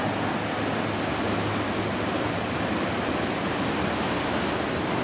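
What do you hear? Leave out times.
Ocean surf: waves breaking and washing up the shore in a steady, unbroken rush of noise.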